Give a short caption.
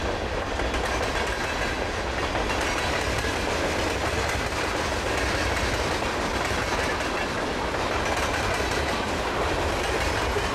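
Mixed freight train rolling past at steady speed: the continuous rumble and rattle of its cars' wheels on the rails, with a regular clack as wheelsets cross rail joints.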